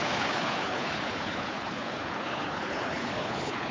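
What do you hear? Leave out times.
Ocean surf breaking on a rocky coast below the cliffs, a continuous wash of waves.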